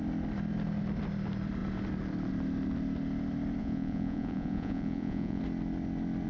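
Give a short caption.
A Ducati Monster 937's L-twin engine running through a Mivv exhaust with the dB killer removed.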